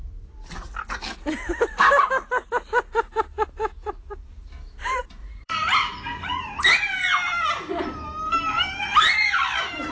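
A dog yipping in a fast run of short, high barks, about three a second. After that, a Shiba Inu having its nails clipped screams and whines in long wavering cries that rise and fall: a dog protesting the nail trim.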